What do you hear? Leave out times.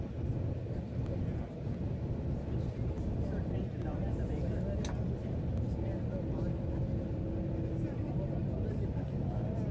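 Tour coach driving at motorway speed, heard from inside: a steady low rumble of engine and road noise.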